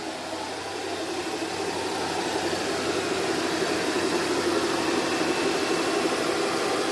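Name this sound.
car engine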